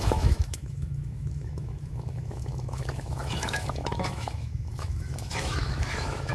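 Beef karahi in yogurt gravy simmering in a large metal pot while a ladle stirs it: wet bubbling and stirring, with a few clinks of the ladle against the pot at the start and again near the end.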